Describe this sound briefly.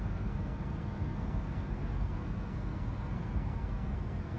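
Steady road and engine noise heard inside a car's cabin at highway speed, a low, even rumble with no distinct events.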